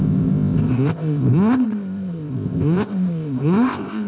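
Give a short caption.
2015 Lamborghini Huracán LP610-4's 5.2-litre V10 being revved while parked in Sport mode.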